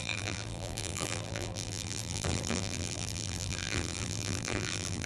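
Steel wool scouring a stainless steel stockpot by hand: irregular scraping strokes and a few sharp metal knocks as the pot is turned, over a steady low hum.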